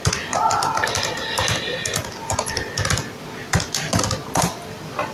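Typing on a computer keyboard: faint, irregular key clicks.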